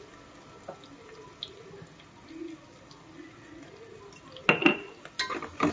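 Sliced onions frying gently in oil in a metal pot, with a low steady sizzle. About four seconds in, a steel spoon scrapes and knocks against the pot several times as the onions are stirred.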